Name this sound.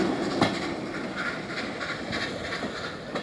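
steam train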